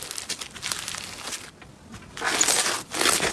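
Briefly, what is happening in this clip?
Hands kneading and stretching slime, making dense crackling and crinkling with many fine pops.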